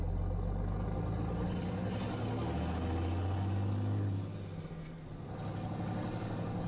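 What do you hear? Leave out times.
Straight-piped 6.7L Cummins inline-six turbo diesel of a Ram 3500, through a 5-inch side-exit exhaust, heard from inside the cab while driving. Its variable-geometry turbo is tuned for the older 5.9-style Cummins sound.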